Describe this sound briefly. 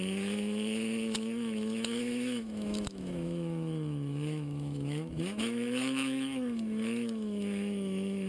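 Front-wheel-drive Mitsubishi Magna V6 sedan racing on a gravel stage, heard from a camera mounted on its body. The engine revs up and drops back over and over as the driver lifts off and gets back on the throttle.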